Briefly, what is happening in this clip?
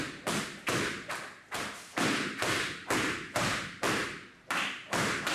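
Sjambok whip slapping a hanging heavy bag in continuous flow: a few spaced strikes.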